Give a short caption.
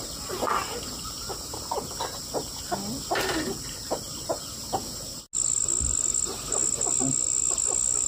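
Domestic chickens clucking in a farmyard, short scattered calls at a low level.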